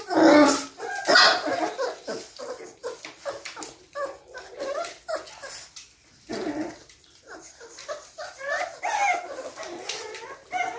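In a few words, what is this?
puppy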